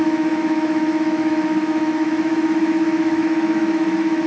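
Steady, even hum with one strong low tone and fainter higher tones over a hiss, from a materials testing machine pressing down on a balsa wood truss bridge during a load test.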